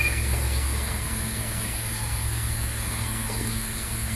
Hsing Tian Kong - In the hall of the temple
In the hall of the temple, The sound of the fan, Birds, Sony PCM D50 + Soundman OKM II
台北市 (Taipei City), 中華民國, 22 June 2012, ~07:00